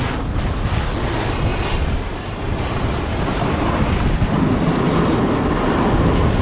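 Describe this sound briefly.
Wind rushing over the camera microphone while snowboarding, mixed with the scrape of the snowboard sliding and carving on packed snow; the rush swells and eases through the turns, with brief lulls.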